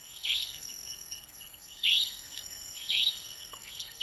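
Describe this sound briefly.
Evening wildlife chorus.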